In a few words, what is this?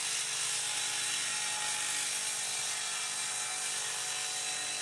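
table saw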